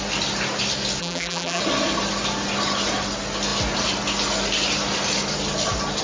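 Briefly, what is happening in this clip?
Water spraying from a handheld shower hose onto a plastic split-AC air filter, rinsing the dust out and splashing onto a tiled floor and into the floor drain. It is a steady hiss and splatter throughout, with a faint steady low hum underneath.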